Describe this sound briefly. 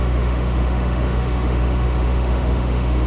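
JCB 3DX backhoe loader's diesel engine running steadily as the backhoe digs and swings mud, with a few short knocks scattered through.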